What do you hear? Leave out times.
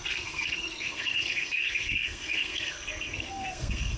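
Many birds calling with short, quick chirps over a steady high insect drone.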